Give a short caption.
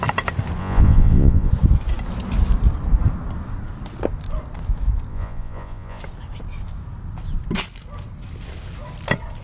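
Dry Jerusalem artichoke stems, leaves and roots crackling and rustling, with soil scraping, as the root ball is pulled and broken out of a clay flower pot by hand. It goes in many sharp irregular crackles.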